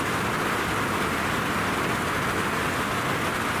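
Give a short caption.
Wind blowing through pine trees over choppy lake water, making an even, unbroken hiss.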